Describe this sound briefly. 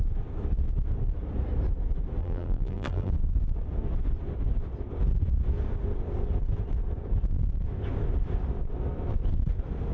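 Wind buffeting the microphone on the open deck of a moving ferry, a loud, gusty low rumble mixed with the ferry's running noise and wash.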